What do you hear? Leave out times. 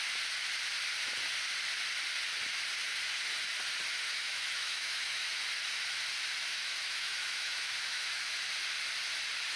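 Fire-heated stones hissing and steaming in water in a birch bark container during stone boiling: a steady hiss.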